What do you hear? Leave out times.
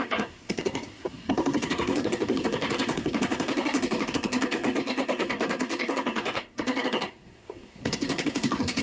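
Small metal-headed hammer tapping rapidly on pale wooden bowtie and X-shaped inlay pieces, seating them into their recesses in a dark hardwood slab. The taps come in long fast, even runs.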